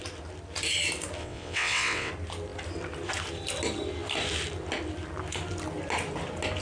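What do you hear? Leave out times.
Metal fork and spoon scraping and clinking against plates while macaroni pasta is eaten, in irregular sharp clicks and short scrapes.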